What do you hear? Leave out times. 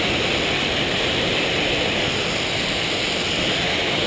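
Steady rush of a whitewater creek cascading over rocks, a constant even roar of water.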